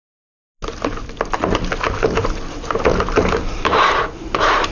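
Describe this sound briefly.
Plastic spatula stirring and scraping thick, wet alginate mould mix around a plastic bucket.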